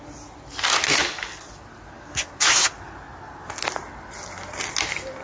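Paper pages of a spiral-bound notebook being handled and turned: a series of short, faint rustles, the loudest about half a second in.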